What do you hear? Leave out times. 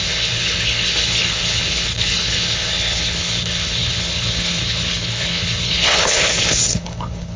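Air chuck on a tire valve stem, fed from an air tank.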